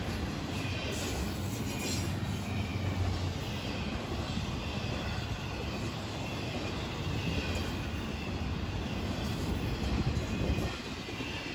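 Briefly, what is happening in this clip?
Double-stack intermodal well cars of a freight train rolling past close by: a steady rumble and clatter of steel wheels on rail.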